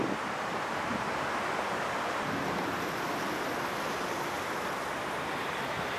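Steady rushing of shallow stream water, with no distinct splashes.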